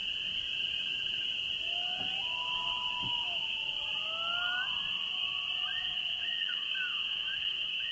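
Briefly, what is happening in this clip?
Wetland night soundscape: a steady high-pitched chorus of calling animals.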